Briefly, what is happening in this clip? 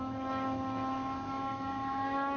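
Large radio-controlled F4U Corsair scale model plane flying passes overhead, its engine and propeller drone rising and falling in pitch as it comes and goes.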